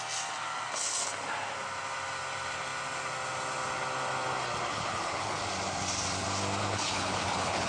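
Snowmobile engine running steadily and growing louder toward the end, with a few brief rustling noises over it, the loudest about a second in.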